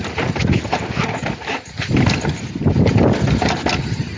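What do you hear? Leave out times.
Downhill mountain bike ridden fast down a rough dirt trail: tyres on dirt and the bike rattling and knocking over roots and bumps, with wind buffeting the microphone.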